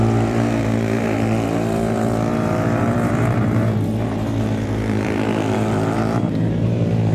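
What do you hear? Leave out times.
Honda Grom mini bikes' single-cylinder four-stroke engines running hard on a race circuit.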